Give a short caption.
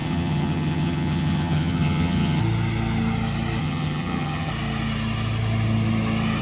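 Bobcat ZS4000 stand-on zero-turn mower running with its blades engaged while mowing, a steady engine note.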